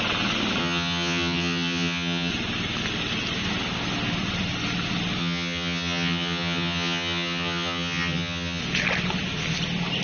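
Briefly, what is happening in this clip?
A steady low engine drone under a steady high hiss.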